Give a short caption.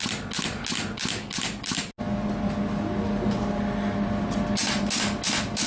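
Pneumatic radial shockwave therapy handpiece firing its pulses against the patient's shoulder.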